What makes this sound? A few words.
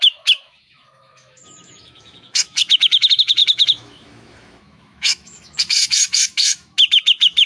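bulbul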